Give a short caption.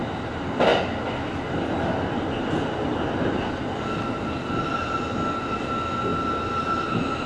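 Kintetsu Series 23000 Ise-Shima Liner electric train running at speed, heard inside its front passenger cabin: a steady rumble of wheels on rail.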